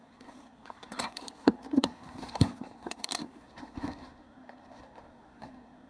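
Camera handling noise: a quick run of clicks, knocks and rustles as the camera is picked up, moved and set down, thinning to a few faint ticks.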